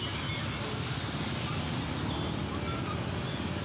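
Street traffic: motor scooter and car engines running as they pass, a steady low rumble with a fast even pulse that grows a little louder near the end.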